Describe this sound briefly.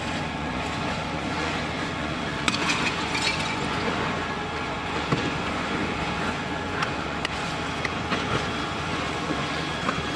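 A fire engine's engine runs steadily while a burning car gives off scattered sharp pops and cracks.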